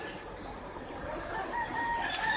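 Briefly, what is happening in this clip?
Rooster crowing: two long crows.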